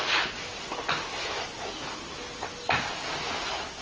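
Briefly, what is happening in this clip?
Small paint roller rolling contact cement onto a plywood countertop: soft swishing strokes, with a few sharp clicks between them.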